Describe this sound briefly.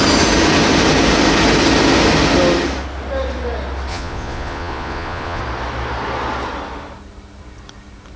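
Doosan Puma 2600 CNC lathe running.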